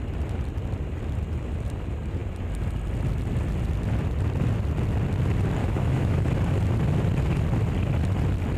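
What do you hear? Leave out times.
Riding noise on a moving motorcycle.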